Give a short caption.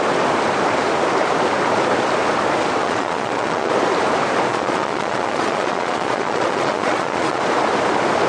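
River water rushing over rocks: a steady, unbroken rush of flowing water.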